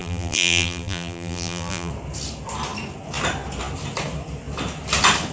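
Packaging and small parts being handled on a wooden table: light rustling and soft clicks, with one sharp knock about half a second in as something is set down or knocked against the table.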